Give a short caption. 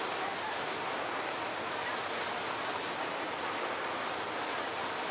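Steady rushing noise of wind and sea waves, even at a constant loudness. No engine whine or other pitched sound stands out.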